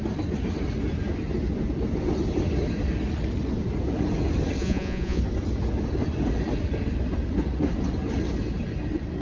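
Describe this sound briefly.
Freight train cars rolling past: a steady rumble of steel wheels on the rails, with repeated clicks and clacks from the trucks passing over the track.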